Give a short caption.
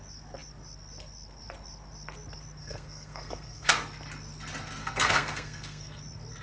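Crickets chirping in a steady, pulsing high trill.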